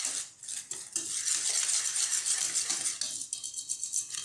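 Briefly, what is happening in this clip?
Wire balloon whisk beating a thick egg-yolk batter in an enamel bowl: fast, continuous scraping and clinking strokes against the bowl, with a few short pauses.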